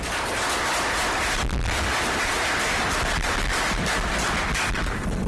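Audience applauding: dense, loud clapping that dies away near the end.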